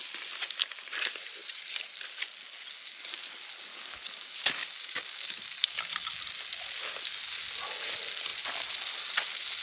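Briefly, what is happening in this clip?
Food sizzling and frying in a hot pan: a dense steady hiss with scattered sharp pops and crackles.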